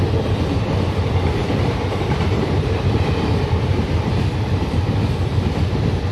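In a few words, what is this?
train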